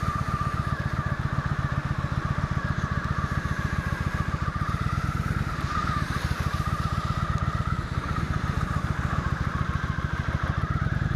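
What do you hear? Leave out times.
Motorcycle engine running under way, its pitch climbing as it accelerates.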